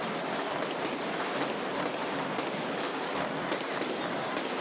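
Fireworks display going off in a dense, continuous barrage: crackling and popping, with sharp cracks several times a second and no let-up.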